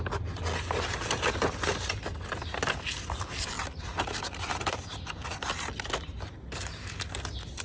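Paper envelope and packaging rustling and crinkling as they are handled and unpacked by hand: a dense, irregular run of small crackles and rustles.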